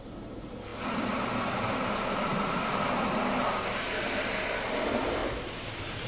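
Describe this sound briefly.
High-pressure water jets of a D&S IQ touch-free car wash gantry spraying the car, heard from inside the cabin: a low rumble.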